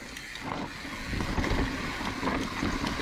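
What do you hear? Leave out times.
Mountain bike descending a steep dirt trail: tyres rolling and skidding on dirt.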